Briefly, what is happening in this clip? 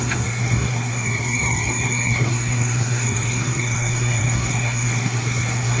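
Twin PW127 turboprop engines and propellers of an ATR 72 running steadily in flight, heard from inside the aircraft as a loud, even low drone with a faint high whine over it.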